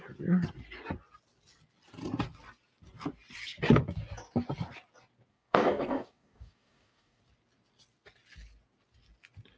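A cardboard book mailer being ripped open along its tear strip, then a bubble-wrapped comic handled: irregular tearing and rustling of cardboard and plastic bubble wrap, with the loudest, most sudden rustle about five and a half seconds in.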